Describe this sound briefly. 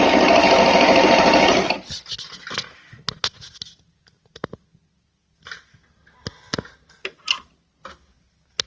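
Pfaff 294 sewing machine running steadily while stitching through fabric.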